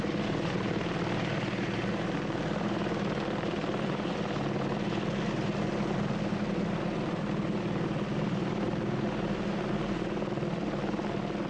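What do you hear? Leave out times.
Helicopter overhead.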